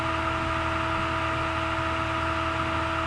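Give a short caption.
Steady electrical hum and hiss with several constant tones.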